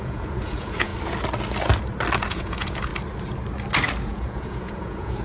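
A run of light clicks and rustling, then one sharp click about four seconds in, over a steady low hum.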